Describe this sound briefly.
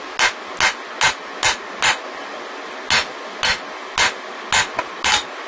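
Hand hammer blows on a hot steel hammer head on the anvil, forging a cross peen hammer from a jackhammer bit.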